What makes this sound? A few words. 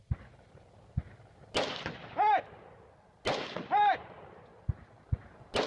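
rifle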